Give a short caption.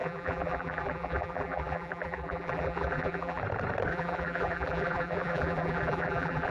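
Himoto 1:10 scale RC truck driving through grass, heard from a camera on the truck.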